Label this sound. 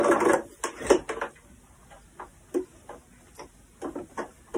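sewing machine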